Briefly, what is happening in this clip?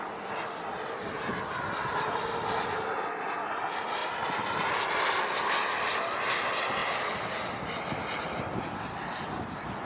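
Engine of a small model sport jet in flight.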